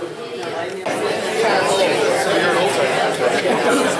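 Many people talking at once in a large room: a seated audience chattering, louder from about a second in.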